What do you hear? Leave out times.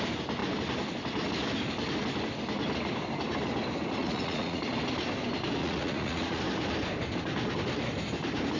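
A diesel locomotive approaches and passes with a deep, steady engine drone that grows louder.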